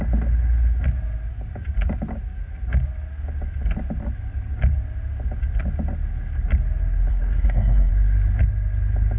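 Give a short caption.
Steady low rumble of a vehicle driving, heard from inside the cab in a blizzard.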